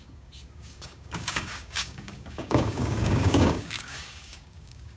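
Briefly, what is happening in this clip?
Hollow knocks and clunks of a plastic kayak and a PVC-pipe kayak cart with small wheels being handled on a concrete floor: a string of separate sharp knocks.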